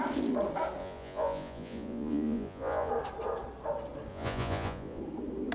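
Domestic pigeons cooing, several low calls in a row, with a short run of clicks about four and a half seconds in.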